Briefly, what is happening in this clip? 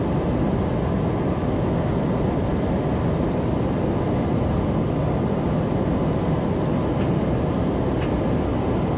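Steady cockpit noise of a Cessna 208 Caravan on final approach: the single Pratt & Whitney PT6A turboprop and its propeller running, with airflow over the airframe, heard from inside the cabin.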